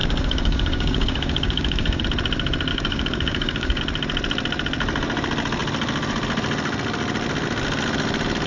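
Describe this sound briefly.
Kubota single-cylinder diesel engines of two-wheel walking tractors running steadily as they pull loaded trailers through mud. The engine sound changes abruptly a few times as the shot cuts from one tractor to another.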